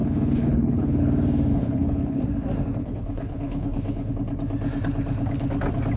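Kubota Z482 two-cylinder diesel of an Aixam microcar running with its power restrictor removed, heard from inside the cabin as the car pulls away. The engine note is steady and pulsing and eases off slightly about halfway through.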